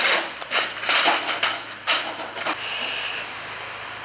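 Compressed air hissing from a firefighter's self-contained breathing apparatus as the face mask is fitted. First comes a string of irregular, rough hisses, then two short, steadier hisses, one about three seconds in and one near the end.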